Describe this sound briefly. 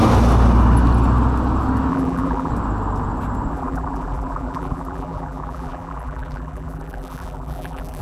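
Road traffic passing close by.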